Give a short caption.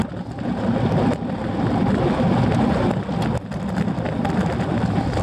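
Wind noise buffeting a bike-mounted camera's microphone as a road bike sprints at about 40 to 50 km/h, with road noise under it; the rush rises and falls in gusts.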